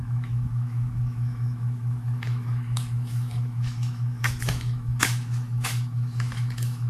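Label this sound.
plastic packaging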